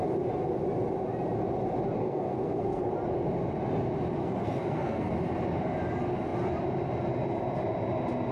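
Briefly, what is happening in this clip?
Singapore MRT Circle Line train running through a tunnel, heard from inside the carriage: a steady, unbroken rumble with faint high whines coming and going.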